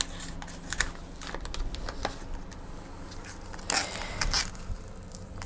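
Crinkling and crackling of a foil packet of self-hardening clay and the plastic sheeting under it as they are handled, with a louder knock near the end.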